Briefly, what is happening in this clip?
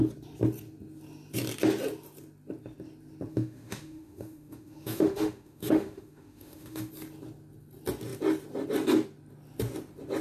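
Large kitchen knife slicing a red bell pepper on a plastic cutting board: a run of uneven knife taps against the board, many of them in quick clusters of a few strokes.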